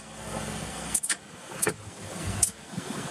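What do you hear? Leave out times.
Air solenoid valves clicking several times, each with a short puff of exhaust air, as pneumatic actuators shift the spools of a five-spool hydraulic control valve. Underneath is a low hum from the running truck that swells and drops as the functions are worked.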